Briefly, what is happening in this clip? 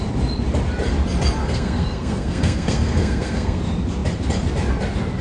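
Freight train of container wagons passing close at speed.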